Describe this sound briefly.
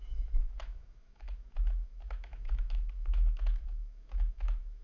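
Typing on a computer keyboard.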